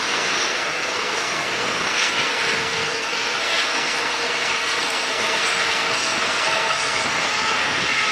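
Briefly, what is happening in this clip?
Long container freight train rolling past: a steady rush and rumble of wagon wheels on the rails with clatter over the joints, and thin high squealing tones from the wheels.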